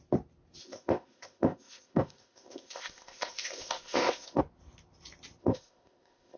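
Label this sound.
heat gun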